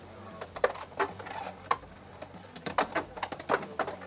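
Two Beyblade X spinning tops battling in a clear plastic stadium: a run of sharp, irregular clacks as they collide with each other and strike the stadium walls, loudest about a second in and again around three seconds in.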